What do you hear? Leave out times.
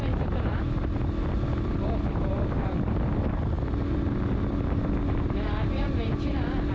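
Sport motorcycle engine running at a steady cruise with wind rushing over the microphone.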